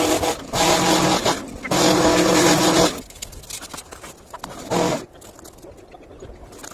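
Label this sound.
hedge trimmer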